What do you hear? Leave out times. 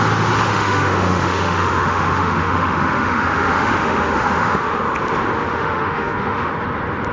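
Road traffic running in a steady stream of cars and trucks.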